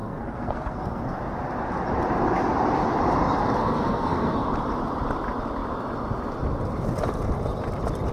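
Wind rushing over the microphone with rolling tyre noise from a Hiboy S2 Pro electric scooter riding along a path, swelling louder for a few seconds midway.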